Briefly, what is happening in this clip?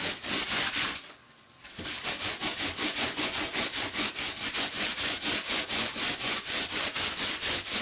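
Hand rasp scraping Styrofoam in repeated back-and-forth strokes.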